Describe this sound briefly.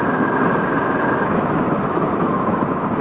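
Honda Africa Twin motorcycle engine running while the bike rides slowly.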